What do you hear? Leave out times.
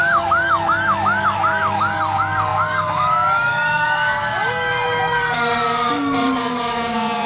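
Several fire engine sirens sounding at once as the trucks pass: fast yelping warbles and slow rising-and-falling wails over long, slowly falling tones.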